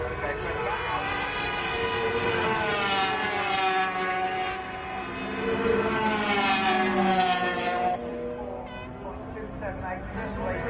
500cc warm up ... Starkeys ... Donington Park ... warm up plus all associated noise ... Sony ECM 959 one point stereo mic to Sony Minidisk ...